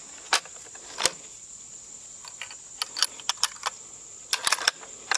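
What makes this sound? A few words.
rifle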